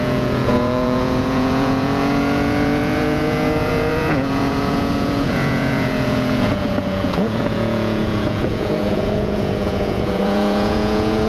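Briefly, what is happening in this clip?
Yamaha MT-09's three-cylinder engine running through a replica Akrapovic exhaust under way, its pitch climbing and dropping back at each gear change several times.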